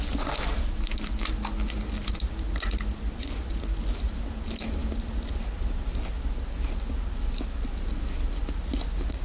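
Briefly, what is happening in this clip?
Close-miked chewing of sweet snacks.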